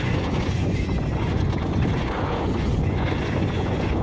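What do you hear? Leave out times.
Wind rushing over a helmet-camera microphone as a hardtail mountain bike descends a dirt trail at speed, with tyres rolling on the dirt and the bike rattling over bumps in many short clicks.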